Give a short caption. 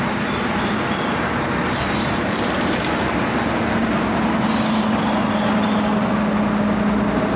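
Steady high-pitched chorus of insects.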